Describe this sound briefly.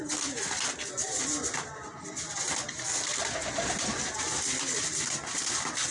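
Pigeons cooing, low and repeated, with short flutters and scuffs as a lotan roller pigeon tumbles over and over on a concrete floor.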